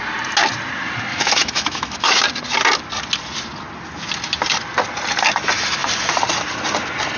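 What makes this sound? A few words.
power tool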